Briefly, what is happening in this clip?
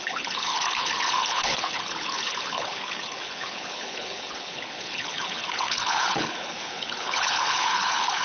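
Kitchen faucet running in a steady stream onto an African grey parrot and into a stainless steel sink.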